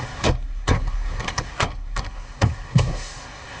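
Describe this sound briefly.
2009 Mazda CX-7's plastic radio bezel being fitted back into the dashboard: a run of knocks and rustles.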